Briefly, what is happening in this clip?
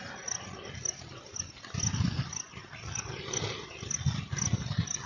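Wind buffeting the microphone in irregular low rumbling gusts.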